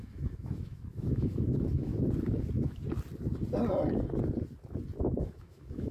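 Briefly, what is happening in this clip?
Gusts of wind buffeting the microphone in uneven surges of low rumble.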